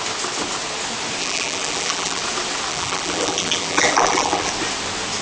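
Coloured pencil faintly scratching on a colouring-book page, then a short cluster of clicks and rustling about four seconds in, the loudest sound here, as the pencil and book are handled.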